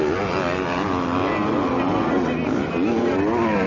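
Motocross bike engines revving on the track, the pitch swooping up and down several times as the throttle is opened and shut over the jumps.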